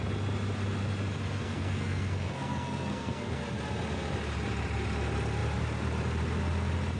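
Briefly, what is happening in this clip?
New Holland 3630 tractor's three-cylinder diesel engine running steadily on the road, heard from the driver's seat.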